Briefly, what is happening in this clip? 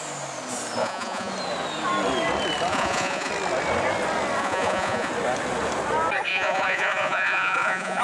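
Dodge Ram's Cummins turbo-diesel pulling hard under load, its engine note holding.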